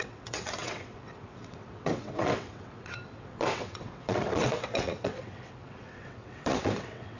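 Steel parts of a TH400 automatic transmission's forward clutch drum knocking and clinking on a metal bench as the drum is taken apart and its hub and clutch plates lifted out. Irregular short knocks, the loudest just before three and a half seconds in.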